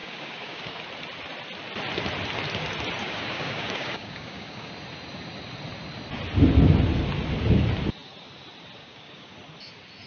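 Heavy rain falling, its level jumping abruptly several times, with a loud low rumble of thunder about six seconds in, the loudest part. After the thunder the rain is quieter.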